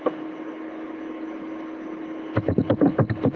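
Computer keyboard typing: one keystroke shortly after the start, then a quick run of keystrokes from about two seconds in, over a steady low electrical hum.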